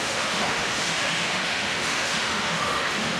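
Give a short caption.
Ice hockey game ambience in an indoor rink: a steady hiss of skates carving the ice, mixed with the general noise of the arena.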